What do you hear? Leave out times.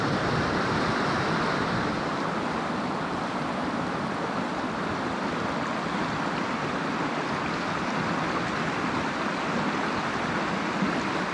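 The Deschutes River rushing through a stretch of whitewater rapids.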